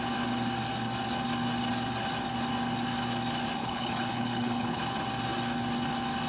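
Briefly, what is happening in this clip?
Milling machine spindle running a quarter-inch end mill through the aluminium back face of a GT22 reverse compressor wheel, machining it down to the correct superback height.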